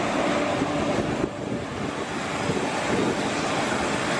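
Gusty wind rushing over the microphone, over a steady hum of a parked jet and ground equipment on the airport ramp.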